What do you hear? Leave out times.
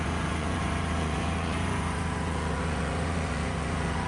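Rebar bending machine running steadily with a low, even drone.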